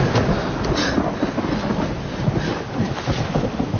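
Wind blowing across the microphone, an uneven low rushing noise that rises and falls in gusts.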